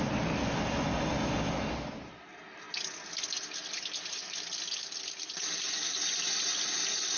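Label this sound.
water tap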